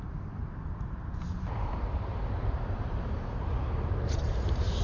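Steady low rumble of road traffic, growing fuller about a third of the way in, with a brighter hiss added near the end.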